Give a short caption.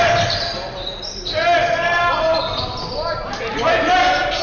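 Basketball game play on a hardwood gym court: the ball bouncing and sneakers squeaking in a large echoing hall.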